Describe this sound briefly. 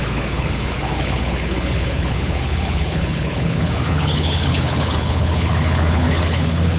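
Heavy road traffic close by.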